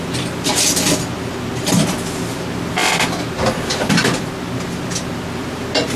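Hand tools being rummaged through and set down on a workbench: scattered rattles and rustles, with two sharp knocks about one and a half and three and a half seconds in.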